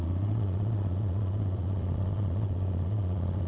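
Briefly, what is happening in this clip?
Dodge Ram 2500's 5.9-litre 24-valve Cummins inline-six turbodiesel running steadily, heard from inside the cab.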